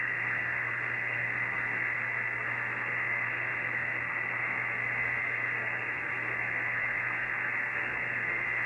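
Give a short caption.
Slow-scan TV picture signal in Scottie 1 mode received on the 14.230 MHz amateur band: a steady stream of rapidly shifting warbling tones with a fine regular pattern, under shortwave static and a steady low hum.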